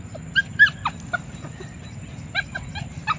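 Small black puppy giving short, high-pitched yips and whimpers: a cluster of about four around half a second in and another cluster of about four near the end.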